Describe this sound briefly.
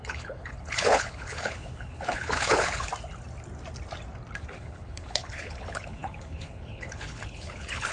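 A golden retriever splashing and pawing at the water in a small foldable pool, with sloshing and trickling between the bigger splashes.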